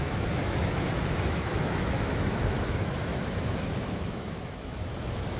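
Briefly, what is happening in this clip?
Heavy swell waves breaking and surging against sea stacks and rocks: a continuous rush of surf, with wind buffeting the microphone.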